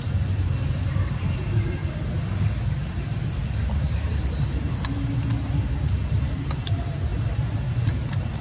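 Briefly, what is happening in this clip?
Steady chorus of forest insects, a continuous high pulsing trill, over a steady low rumble, with a few faint sharp ticks.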